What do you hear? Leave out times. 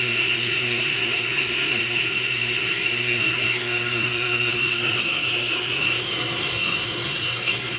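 SawStop table saw running with a steady hum as its blade cuts spline slots across the corners of a mitred walnut frame held in a spline jig.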